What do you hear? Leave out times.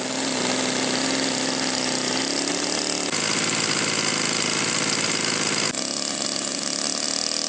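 Gasoline RC model engine (20cc two-stroke) of a Seagull A6M Zero running at idle on the ground, propeller spinning.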